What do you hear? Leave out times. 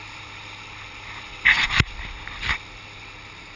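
Small inflatable boat on calm sea: a steady low hum and hiss, with three sharp knocks in quick succession late on.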